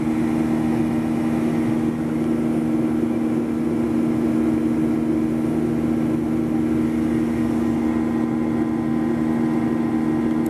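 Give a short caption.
Boeing 737 cabin noise in flight: the jet engines and airflow make a steady, loud drone with two strong low humming tones, unchanging throughout.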